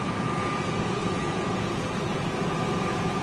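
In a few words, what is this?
room hum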